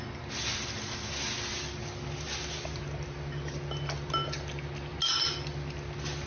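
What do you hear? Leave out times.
Metal spoon clinking against a ceramic bowl.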